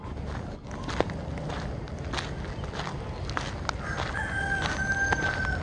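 Footsteps on a gravel path, with a rooster crowing once: a long, steady call starting about three and a half seconds in.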